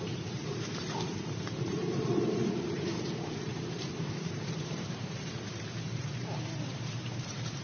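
Field recording from the red deer rut: high-pitched insect chirping pulses a few times a second over a low rumble, with faint low calling around two seconds in, typical of a distant rutting red deer stag.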